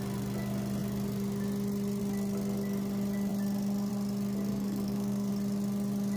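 Briggs & Stratton Vanguard 18 hp engine on a Billy Goat debris loader running at a steady speed just after a hard pull-start.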